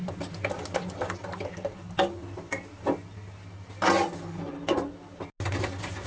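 Wooden spatula stirring and scraping a thin besan curry in a steel kadhai, with irregular clicks and scrapes over a steady low hum. It opens with a splash as a little water is poured into the curry.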